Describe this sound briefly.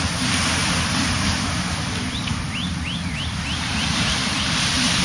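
Steady wind buffeting the microphone over the wash of a beach.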